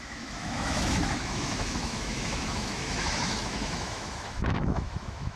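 Chiltern Railways diesel multiple unit running through the station at speed. The rush of the train and its wheels on the rails builds and stays loud for a few seconds, with wind buffeting the microphone. A sharp loud gust comes about four and a half seconds in as the tail passes, then the sound falls away.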